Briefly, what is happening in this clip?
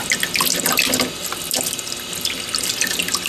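A thin stream of tap water running into a stainless steel sink while fresh chicken eggs are rubbed clean by hand under it. Frequent small clicks and splashes come through as the eggs are handled.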